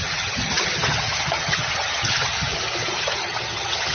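Small waves lapping and washing in over a shallow beach, a steady wash of water with a few faint splashes.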